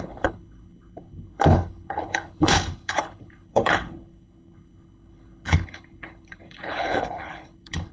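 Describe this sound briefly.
A plastic spread tub and its lid being handled on a kitchen counter: irregular knocks, clicks and clatters, with stretches of plastic rustling and scraping as the lid is worked off.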